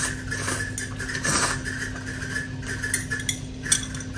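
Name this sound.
noodle slurping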